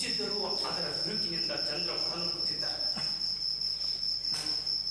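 A cricket trilling steadily, one unbroken high-pitched note, with a man's voice over it in the first three seconds.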